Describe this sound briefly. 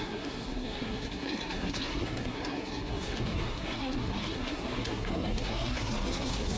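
Klunker bicycle (a converted Huffy Good Vibrations cruiser) riding down a rough dirt trail: a steady rumble of tyres over the ground and wind on the microphone, with the bike rattling over bumps.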